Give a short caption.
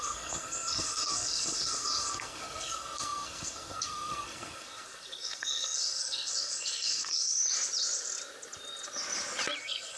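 Small birds chirping and twittering in short, high-pitched phrases.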